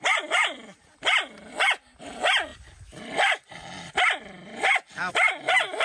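A dog barking over and over, about a dozen barks, some in quick pairs.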